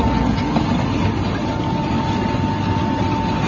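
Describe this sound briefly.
Electric roller dough sheeter running, with bun dough being passed through its steel rollers: a steady high whine from the drive over a low rumble.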